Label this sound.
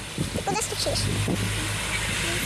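voice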